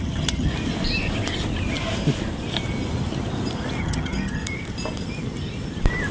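Outdoor ambience: small birds chirping now and then over a low, steady rumble, with a few sharp clicks, the loudest a little past five and a half seconds in.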